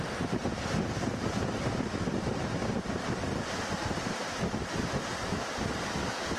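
Breaking ocean surf washing steadily, with wind buffeting the microphone.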